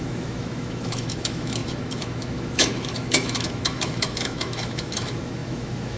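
Small metal nut and washer being threaded finger-tight onto a bolt beneath a saddle block, giving irregular light clicks and ticks, two of them louder near the middle, over a steady low hum.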